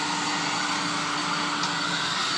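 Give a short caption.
Electric wet grinder running: a steady motor hum, unchanging throughout, over a constant background din.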